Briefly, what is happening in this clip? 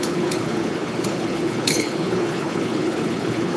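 Several light metallic clinks of a wrench against the steel nozzle line and electrode assembly of a Beckett oil burner during a nozzle change.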